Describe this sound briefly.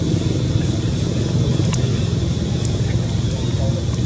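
Steady low rumble of outdoor background noise.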